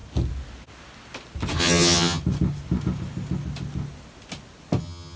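Handling noise: rubbing, with a louder swish about one and a half seconds in and a few light clicks and knocks.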